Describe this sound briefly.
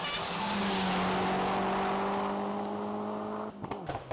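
Hillclimb race car engine at full throttle, approaching and passing.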